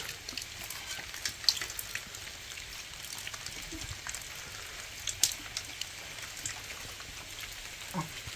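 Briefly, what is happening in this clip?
Light rain pattering steadily, with scattered sharp drips.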